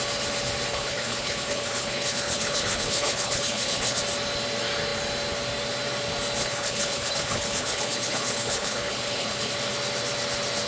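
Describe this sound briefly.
Hand block sanding of body filler on a car's wheel arch: a sanding block rubbing back and forth in continuous strokes, over a steady hum.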